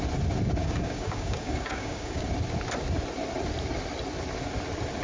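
Low, uneven rumble of a vehicle engine idling, with a few faint clicks.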